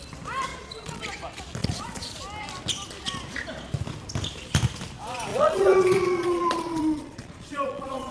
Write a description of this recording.
Close to the Aclimaçao Park, a few young people are playing soccer on a small playground (used as a basket playground too). Recorded by a binaural Setup of 2 x Primo Microphones on a Zoom H1 Recorder